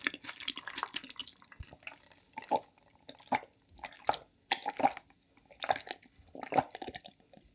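Close-miked drinking of cola from a glass: small wet mouth clicks, then a run of separate gulps as it is swallowed.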